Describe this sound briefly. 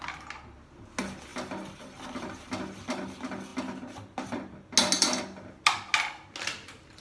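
Food-prep handling sounds: a spoon clinking and tapping against steel bowls and jars.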